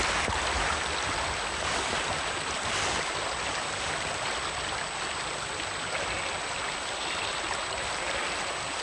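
Steady rush of a flowing river, an even hiss of moving water.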